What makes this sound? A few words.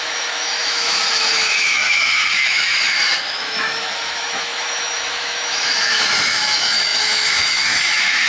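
angle grinder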